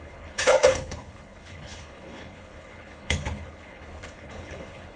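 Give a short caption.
A metal slotted spoon clatters and knocks against a cooking pan while a stew is stirred.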